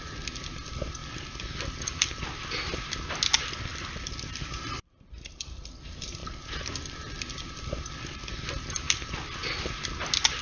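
Flag flapping in the wind: irregular snaps and crackles over wind noise, with a faint steady hum. The sound cuts out briefly about halfway through.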